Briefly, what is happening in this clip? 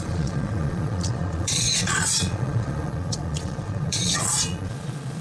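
A metal spoon stirring in a pot of broth, scraping and clinking against the side in four short bursts over a steady low hum.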